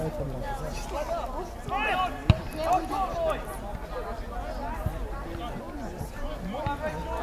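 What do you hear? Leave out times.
Voices shouting across a soccer field during play.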